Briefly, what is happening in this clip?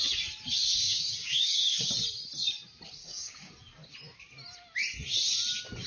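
A troop of rhesus macaques making many short squealing chirps that rise and fall and overlap, with repeated bursts of rustling noise among them.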